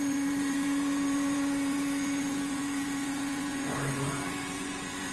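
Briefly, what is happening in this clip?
CNC router running with nothing being cut.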